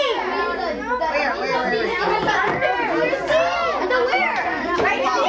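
A group of young children chattering over one another, their high voices overlapping without a pause.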